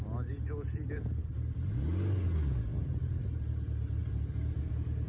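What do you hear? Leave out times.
Honda CB750K4's air-cooled inline-four engine under way on a short ride, its revs climbing and falling again and again as the rider accelerates and backs off.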